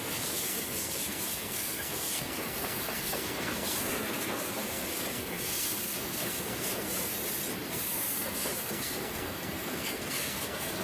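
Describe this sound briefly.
Freight train tank cars rolling past close by: a steady, loud noise of steel wheels running on the rails.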